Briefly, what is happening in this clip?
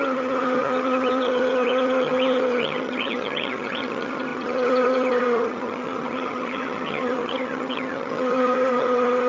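Many bees buzzing together, a steady low hum with wavering higher tones that swells a little now and then. Short, high, falling chirps come through at intervals.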